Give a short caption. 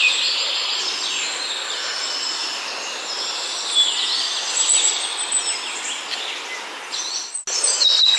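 Birds singing in three bursts of rapid, high chirps and trills, with quieter stretches of faint background noise between them.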